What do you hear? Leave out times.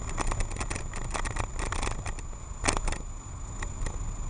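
Wind rumbling on the microphone of a camera carried on a moving bicycle. Over it come frequent sharp clicks and rattles in irregular clusters as the bike and camera are jolted over bumps.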